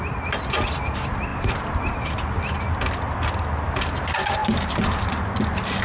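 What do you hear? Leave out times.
A trials bike's tyres and frame landing and hopping on wooden pallets and boards.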